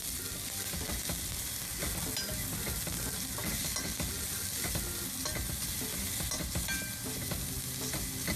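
Sliced onion and garlic sizzling in a little hot oil in a stainless steel pan, being sautéed until the onion turns translucent. A spoon stirs them, clinking and scraping against the pan every second or so.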